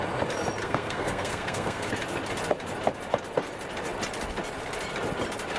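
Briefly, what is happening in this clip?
Narrow-gauge steam locomotive running, its driving wheels, coupling rods and valve gear clanking in quick, irregular clicks and knocks over a steady rolling noise.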